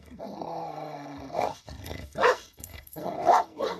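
Boxer dog play-growling and barking with a ball in his mouth: one long held growl, then three loud barks.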